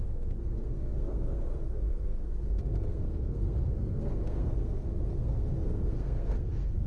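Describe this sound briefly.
A car driving along a paved road, heard from on board: a steady, loud low rumble of engine and tyre noise.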